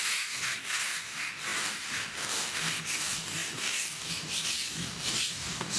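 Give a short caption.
Steam locomotive standing with a low steady rumble.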